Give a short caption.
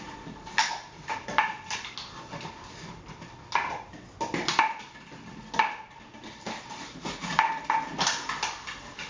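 Plastic water bottle clattering and crinkling on a hardwood floor as a chiweenie puppy bites, pushes and carries it. Irregular knocks and crackles come in clusters, some with a brief ring.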